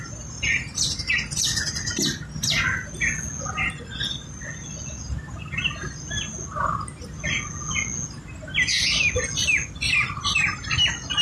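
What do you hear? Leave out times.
Several small songbirds chirping and singing, with thin, high whistled notes repeating throughout.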